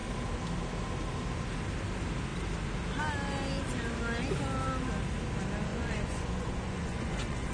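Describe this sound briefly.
Steady low rumble of car engine and road noise heard from inside the cabin.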